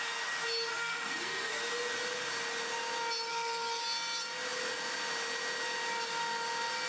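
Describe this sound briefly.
Makita trim router spindle on an X-Shaper Plus CNC router running with a steady high whine while its bit cuts holes in an MDF spoil board, with harsher cutting noise coming and going a few times.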